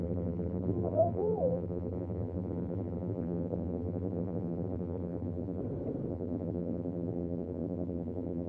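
Steady rushing of wind and rain outdoors, with a short voice call about a second in.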